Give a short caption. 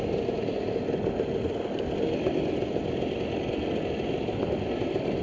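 Dirt bike engine running underway, its pitch rising and falling as the throttle is worked over uneven rock.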